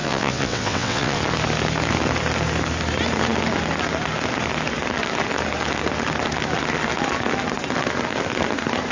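Heavy rain pouring onto wet paved ground: a steady, even hiss dotted with countless separate drop hits.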